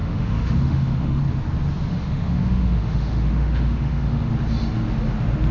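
Car engine running with a steady low hum and road noise as the car moves slowly.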